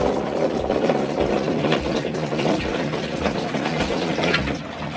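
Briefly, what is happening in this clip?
Water from a wall tap pouring into a plastic basin and splashing as the basin fills.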